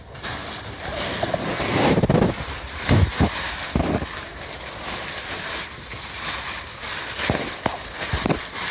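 Rushing storm wind and rain noise that sets in under half a second in and swells loudest about one and a half to two and a half seconds in, with several sharp knocks scattered through it.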